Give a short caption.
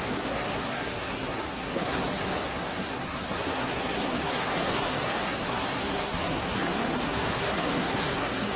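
Wind blowing across the microphone over the steady wash of waves.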